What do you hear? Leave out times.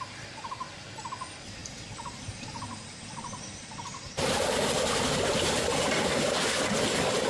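Scattered light knocks and clatter of bamboo poles being handled and carried.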